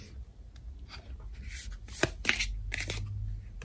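Tarot cards being handled: the deck rustling as a card is drawn and laid into the spread on the table, with a few sharp taps of card stock about halfway through.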